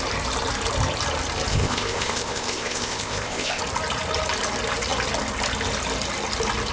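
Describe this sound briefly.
A steady trickle of water falling from a pipe outlet onto the surface of a small tub pond, splashing and bubbling.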